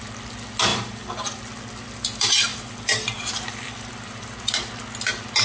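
Metal tongs clinking and scraping against a stainless steel pan as chicken legs are turned in simmering soy braising sauce, about half a dozen sharp knocks with the loudest about half a second in. The sauce sizzles faintly underneath.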